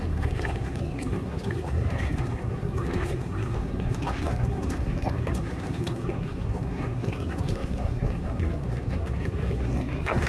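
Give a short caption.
Swimming pool water trickling and lapping over a steady low hum.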